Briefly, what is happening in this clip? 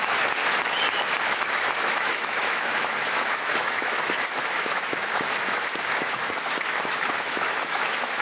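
Audience applauding: a long, even round of clapping from many people.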